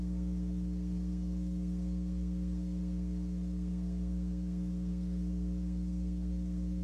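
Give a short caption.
Steady electrical mains hum, a low buzzing tone with several overtones and nothing else: the kind of hum picked up on the audio line when a silent film is transferred to video.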